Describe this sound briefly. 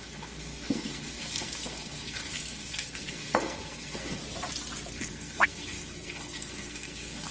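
Running water, as from a tap at a fish-cleaning sink.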